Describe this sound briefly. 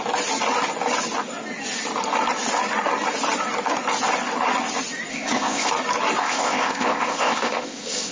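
Steel ladle scraping and clinking against an aluminium pan in a steady, uneven rhythm as a thick halwa mixture is stirred.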